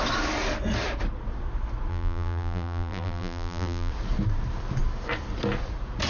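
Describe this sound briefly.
Rustling and a few knocks and clicks as someone shifts and settles on a camper's bench seat, over a steady low hum.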